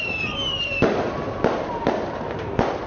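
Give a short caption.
Whistling fireworks: three falling whistles one after another.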